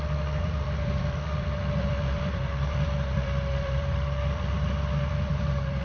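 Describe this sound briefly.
Massey Ferguson 290 tractor's diesel engine running steadily under load while tilling dry soil: an even low drone with a steady whine above it.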